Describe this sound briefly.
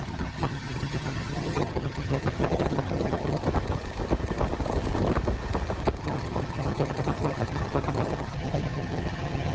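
Passenger train coach running on the rails, heard from on board: a steady rumble with dense clattering of the wheels over the track.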